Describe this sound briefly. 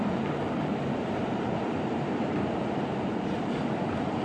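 Siemens R160B subway train running at speed through the tunnel, heard from inside the car: a steady, loud rumble of wheels on rails.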